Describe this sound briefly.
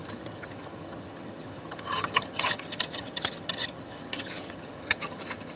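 Hard plastic parts and joints of a Transformers Generations Megatron figure clicking, snapping and scraping as it is handled during transformation into tank mode. The clicks come irregularly, in clusters, throughout.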